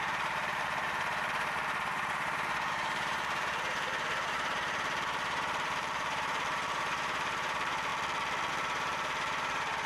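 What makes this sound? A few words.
truck engine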